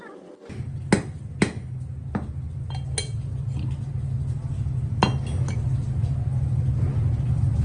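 Sharp metallic clinks, five or so scattered over a few seconds, over a steady low rumble that starts about half a second in and slowly grows louder.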